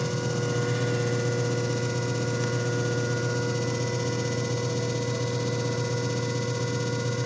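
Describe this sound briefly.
JFJ Easy Pro disc repair machine's motor running with a steady hum.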